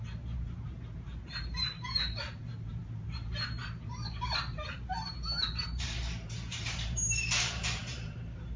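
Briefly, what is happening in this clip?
Dog whining in short, high-pitched squeaks and brief rising-and-falling whimpers, with scattered clicks and a couple of rustling stretches, over a steady low hum.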